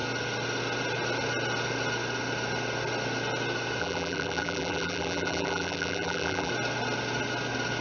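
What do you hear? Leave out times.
Bench buffer running steadily, its cloth buffing wheel polishing a nickel-plated snare drum hoop held against it: a constant motor hum with steady whirring and rubbing.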